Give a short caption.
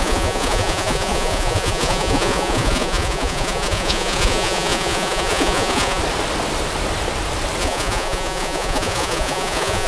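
Sea waves washing onto a beach: a steady hiss of surf that swells several times as waves break and run up the shore.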